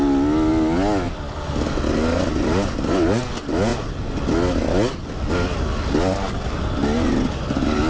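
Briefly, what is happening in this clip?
KTM EXC 300 two-stroke enduro bike's single-cylinder engine under way, its pitch climbing and dropping over and over as the throttle is worked. Short knocks and clatter from the bike over rough ground run through it.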